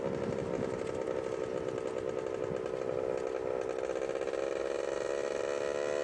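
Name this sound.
motorcycle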